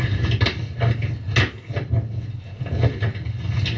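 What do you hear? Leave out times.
Experimental noise from an electric guitar laid flat on a table and run through effects pedals: a steady low drone with irregular sharp clicks and scrapes struck over it.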